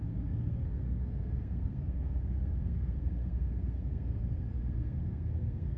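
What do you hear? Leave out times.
Car cabin noise while driving: a steady low rumble of engine and road noise heard from inside the car.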